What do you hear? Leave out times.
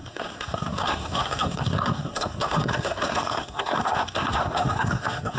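Long sawn wooden planks lashed to a pack mule's saddle, their lower ends dragging and scraping over a gravel road as a continuous rough crackling, with the mule's hooves crunching on the gravel.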